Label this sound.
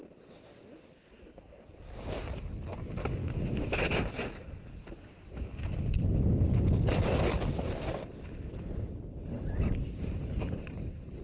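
skiing wind noise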